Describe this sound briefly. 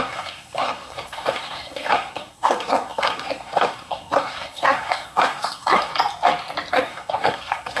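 Close-miked wet squelching and rapid sticky clicking of raw baby octopus being moved and pulled apart with chopsticks.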